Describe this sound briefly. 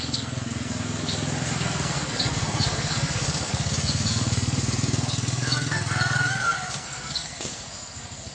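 Outdoor ambience: scattered short high bird chirps.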